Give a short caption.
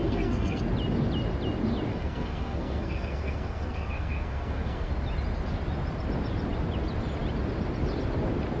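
Birds chirping in short quick series over a steady low outdoor rumble of wind.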